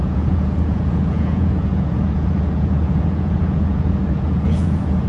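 A steady low hum from a machine or room equipment, running evenly without change.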